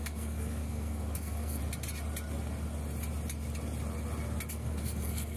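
A knife cutting through a crusty stuffed flatbread and clicking against a steel griddle several times, over a steady low rumble.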